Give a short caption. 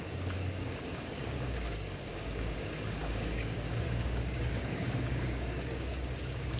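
Heavy rain pouring steadily, with a low rumble of thunder coming and going underneath.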